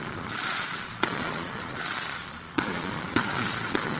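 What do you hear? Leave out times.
Fireworks going off in a continuous barrage.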